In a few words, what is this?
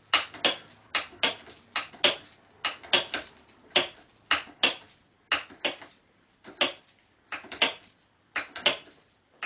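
ratchet wrench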